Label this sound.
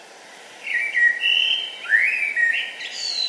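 songbird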